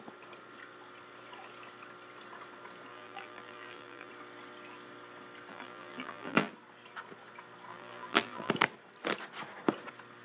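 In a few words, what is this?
aquarium filter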